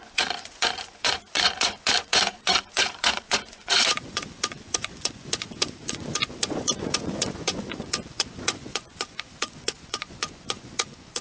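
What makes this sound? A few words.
clicking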